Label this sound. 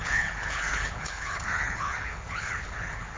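crow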